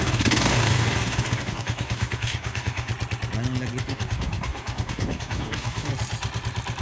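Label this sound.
motorcycle engine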